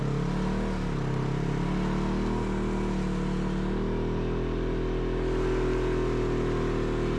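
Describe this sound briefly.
Badlands ZXR 12,000 lb electric winch reeling in its wire rope under heavy load, dragging the Jeep as dead weight.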